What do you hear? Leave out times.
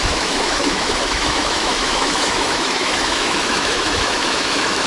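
Small mountain creek running over rocks and riffles: a steady rush of flowing water.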